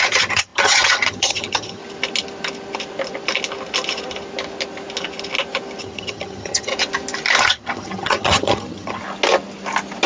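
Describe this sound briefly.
Plastic food containers, lids and a bottle being handled and set down on a kitchen benchtop: scattered clicks, knocks and clatters in short clusters with pauses, over a faint steady hum.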